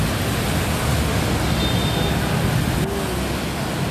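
Heavy rain falling steadily, mixed with cars and motorbikes driving through on a wet road, their tyres hissing.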